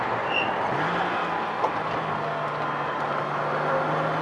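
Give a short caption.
1978 Datsun 280Z's straight-six engine heard from inside the cabin, pulling under load.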